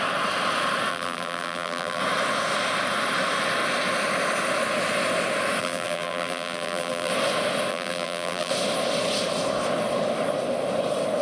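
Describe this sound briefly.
Scale model MH-53 helicopter's JetCat PHT3 turbine running with its main and tail rotors turning: a steady whine of several held tones as the model flies low and sets down on the grass.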